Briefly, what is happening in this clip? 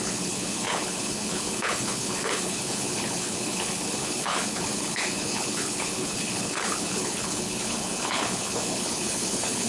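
Two dogs eating dry kibble off a tile floor.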